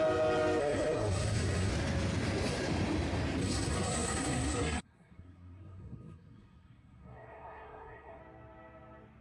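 A diesel freight locomotive passes close by with its air horn blowing a loud chord of several notes. The horn stops about a second in and the heavy rumble of the train runs on until it cuts off abruptly. After a quieter stretch, a train horn chord sounds again, fainter, for about two seconds.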